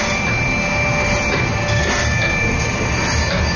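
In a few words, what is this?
steam engine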